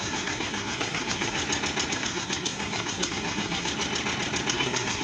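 Engine of a trailer-mounted Jaggat Jit borewell drilling rig running steadily under load, with a fast, even beat as it drives the rig's belt pulleys.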